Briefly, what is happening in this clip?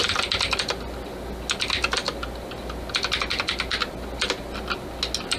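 Computer keyboard typing in four short bursts of keystrokes with pauses between.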